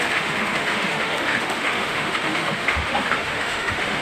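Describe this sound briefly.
Steady rain falling on leaves and ground, an even hiss dotted with many small drop ticks.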